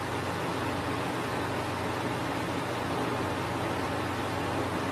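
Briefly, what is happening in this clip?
Steady hum and hiss of an electric fan running, with no change through the stretch.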